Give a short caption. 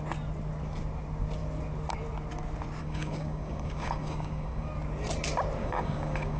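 A distant engine drone at one steady pitch with several overtones, growing gradually louder.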